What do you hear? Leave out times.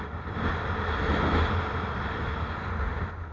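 Strong wind buffeting the microphone with a deep rumble, over the rush of water beneath a kiteboard riding choppy surf.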